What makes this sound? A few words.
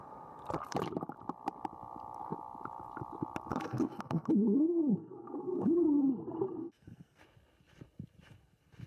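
footsteps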